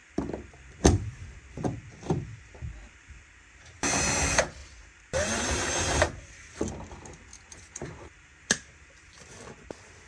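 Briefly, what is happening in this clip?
Knocks and clicks of a wall outlet and its box being handled.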